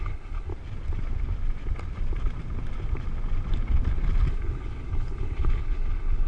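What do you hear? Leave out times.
Mountain bike ridden fast along a dirt trail, heard from a helmet camera: a continuous rumble of the tyres on dirt with constant rattling and clicking from the bike.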